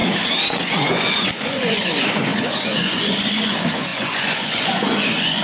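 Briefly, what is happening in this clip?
Electric R/C monster trucks racing: a high-pitched motor and gear whine that rises and falls as they accelerate and let off, with a few sharp knocks as the trucks hit ramps and land.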